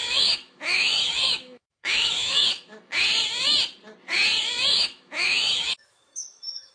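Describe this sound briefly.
A string of different bird and animal calls.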